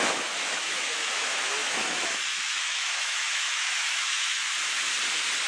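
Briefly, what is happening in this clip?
Marmore Falls pouring: a loud, steady rush of falling water and white water.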